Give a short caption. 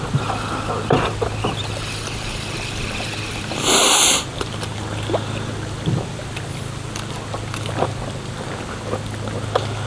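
Small clicks and knocks from a spinning rod and reel being handled in a boat, over a steady low hum.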